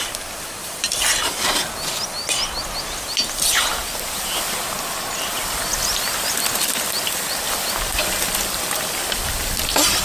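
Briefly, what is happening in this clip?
Sliced bell peppers frying with a loud sizzle in a cauldron over an open fire, stirred with a metal utensil that clinks and scrapes against the pot.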